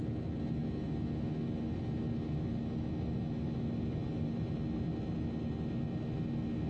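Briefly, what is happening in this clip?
Jet airliner cabin noise during the climb after takeoff: the engines and airflow make a steady drone with several steady tones running through it.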